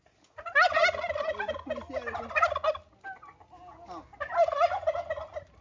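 Domestic turkey toms gobbling: a long, rapid warbling gobble starting about half a second in and lasting a couple of seconds, then a shorter gobble near the end.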